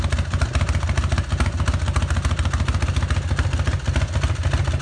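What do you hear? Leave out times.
Custom chopper's air-cooled V-twin engine idling steadily, a deep, even rumble with no revving.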